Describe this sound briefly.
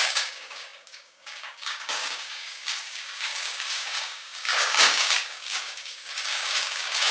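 Plastic wrapping on a vacuum-packed memory foam mattress crinkling and crackling in irregular bursts as it is cut and pulled open.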